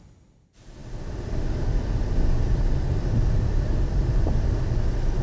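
Outdoor location sound: a steady low rumble with a faint hiss above it, starting about a second in after a brief silence.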